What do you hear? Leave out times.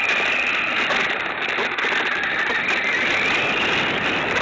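Radio-controlled off-road car's motor and drivetrain whining, the pitch rising and falling as it speeds up and slows down, over loud rushing noise of wind and tyres on dirt, picked up by a small camera mounted on the car's body.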